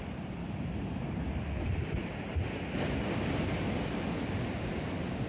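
Sea waves breaking and washing, with wind buffeting the microphone in low thumps. The wash swells louder and brighter about halfway through.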